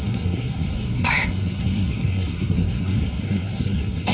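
Train carriage running along the track, heard from inside: a steady low rumble, with two brief sharp noises about three seconds apart.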